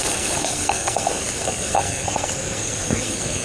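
Scattered soft clicks and light crinkles as a clear plastic action-camera hardcase is unwrapped from bubble wrap and handled.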